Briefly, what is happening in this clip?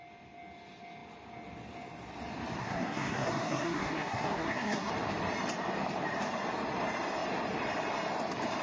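Japanese level-crossing alarm ringing in a steady pulsing rhythm.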